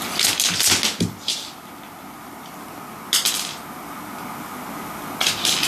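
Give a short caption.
A cat batting a hard dried persimmon seed across a wooden floor.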